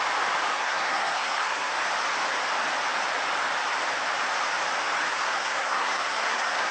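HO scale model reefer train rolling past on the layout track: the wheels on the rails make a steady rushing noise.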